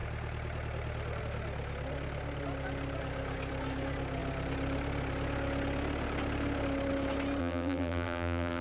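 New Holland farm tractor's diesel engine running steadily at a low, even pitch, with a steady whine joining in about one and a half seconds in.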